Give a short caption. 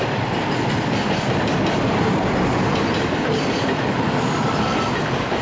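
JR Kansai Main Line freight train of container wagons rolling past.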